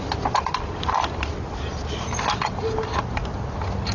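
Light metal clinks and taps of a steel bracket knocking against the engine as it is set in place by hand. There are about a dozen irregular clicks, bunched around half a second in, at about two and a half seconds, and near the end.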